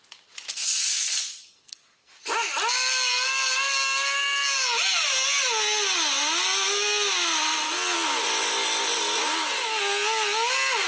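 A hand-held cut-off tool with a partly worn cutting wheel cutting through a car door hinge pin. A short hiss comes about a second in; the tool starts about two and a half seconds in with a steady whine that dips and recovers in pitch as the wheel bites into the pin.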